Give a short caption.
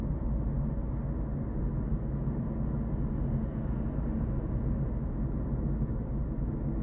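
Car driving at a steady pace, its engine and road noise a steady low rumble heard from inside the cabin.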